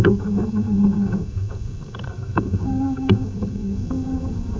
contact microphones on a branch of tree rubing to other tree in a wind